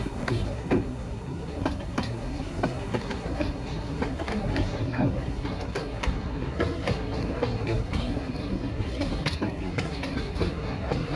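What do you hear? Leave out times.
Narrow-gauge railway carriage running along the track: a steady rumble with the clatter and sharp clicks of the wheels over the rail joints.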